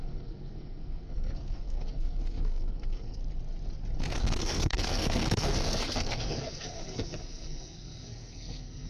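A large vehicle ploughing through deep snow in a blizzard: a heavy, continuous rumble, joined about three and a half seconds in by a louder rushing hiss as it runs off the road.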